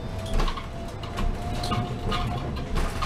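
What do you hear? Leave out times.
Proterra ZX5 battery-electric bus drivetrain whining from inside the cabin.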